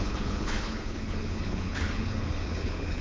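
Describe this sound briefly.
Motorcycle running at road speed, a steady engine and road rumble.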